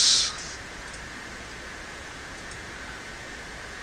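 A spoken word ends on a hissing 's' in the first half second. After that come a few faint, scattered computer mouse clicks over a low steady hum.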